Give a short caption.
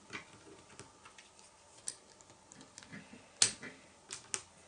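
Plastic K'nex rods and connectors snapping and clicking together by hand as pieces are fitted, a quiet, irregular string of sharp clicks with some handling rattles in between.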